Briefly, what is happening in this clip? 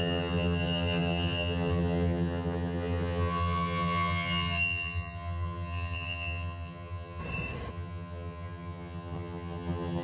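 Empty intermodal well cars of a long freight train rolling past, a steady rumble of steel wheels on rail.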